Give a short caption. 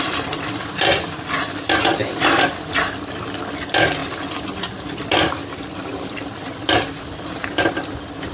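A metal spoon scraping and knocking against a metal pan as chana dal is stirred into spinach frying in oil, with a faint sizzle underneath.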